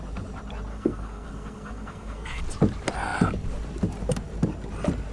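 Labmaraner dogs (Labrador–Weimaraner crosses) panting in quick, repeated breaths.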